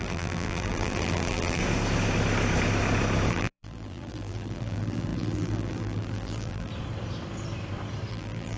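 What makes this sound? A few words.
vehicle engine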